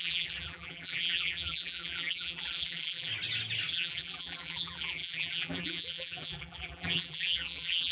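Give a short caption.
A flock of caged budgerigars and other small parrots chirping and chattering together, a dense, continuous stream of quick high chirps.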